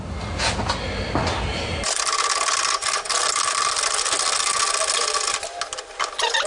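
Metal tools and a bearing separator being handled on a hydraulic shop press: a dense run of small metallic clicks and scraping starting about two seconds in, stopping shortly before the end, after a near-silent start with a couple of faint clicks.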